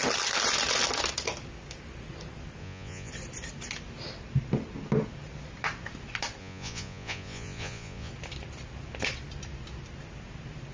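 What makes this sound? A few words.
plastic bag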